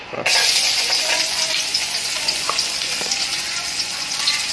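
Chopped garlic dropped into hot oil in a nonstick frying pan. A sizzle starts suddenly about half a second in and settles into a steady hiss with scattered small crackles.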